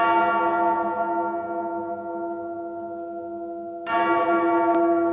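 A church bell tolling twice, about four seconds apart, each stroke ringing on and slowly fading.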